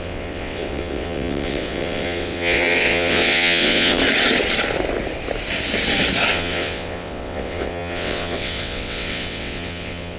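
Trikke Skki skis scraping over hard-packed snow through carving turns: three swelling, hissing scrapes a couple of seconds apart, the first and loudest about two and a half seconds in, over steady wind rush on the microphone.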